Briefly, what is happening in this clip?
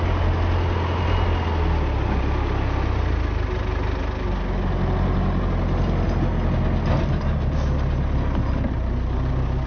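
The diesel engine of an LKT 81 Turbo forestry skidder, running steadily as the machine drives along a forest track.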